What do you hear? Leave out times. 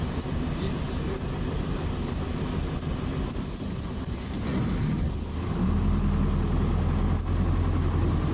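Inside the cabin of a PAZ-32054 bus on the move: the ZMZ V8 petrol engine drones under steady road and tyre noise.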